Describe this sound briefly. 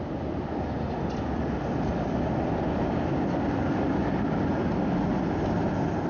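Trams, Tatra T3 cars among them, running along street tracks beside road traffic: a steady rumble of wheels on rails and passing vehicles, broken by three abrupt cuts.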